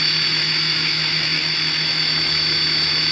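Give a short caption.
Align T-Rex 600 Pro RC helicopter's motor and rotor heard from the airframe, a steady high whine over a low hum.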